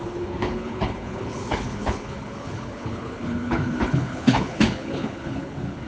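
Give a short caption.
A six-car electric commuter train pulls away from the platform. Its motors whine in several tones that rise in pitch as it gathers speed, and the wheels clack over rail joints.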